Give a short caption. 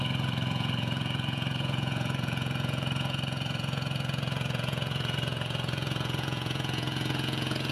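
Kubota single-cylinder diesel engine of a Quick two-wheel hand tractor running steadily under load while it plows a flooded rice paddy with cage wheels.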